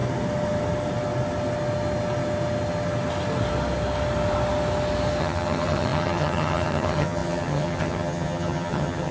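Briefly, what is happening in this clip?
Canister vacuum cleaner running with a steady whine.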